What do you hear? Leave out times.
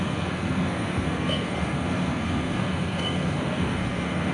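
A 1993 Mori Seiki MV-Junior CNC vertical machining center, powered up, giving a steady machine hum.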